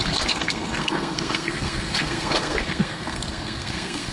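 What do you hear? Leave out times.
Wind rumbling on the microphone over water washing against jetty rocks, with scattered small clicks and knocks from handling a plastic bait bucket while a small bait fish is taken out.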